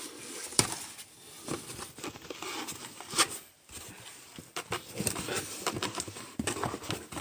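Cardboard box being handled: flaps rustling and scraping, with scattered light taps and clicks, and a louder thump near the end.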